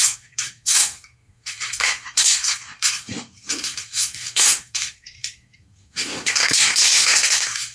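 Marble-effect spray paint hissing from a spray can in a string of short spritzes over the glass, then one longer spray of over a second about six seconds in.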